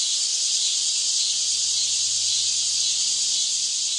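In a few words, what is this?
hiss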